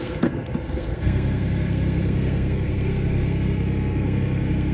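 A brief loud sound falling in pitch about half a second in, then an engine running steadily at idle from about a second in.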